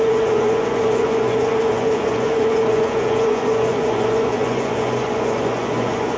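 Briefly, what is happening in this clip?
Montgomery Ward FFT-6589-80B top-load washer agitating a full tub of water and clothes: a loud, steady motor and transmission hum with a quick even pulse from the agitator strokes and water sloshing.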